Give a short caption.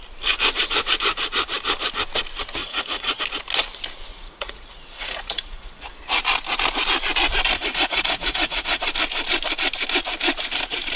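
Hand pruning saw cutting through a wooden branch.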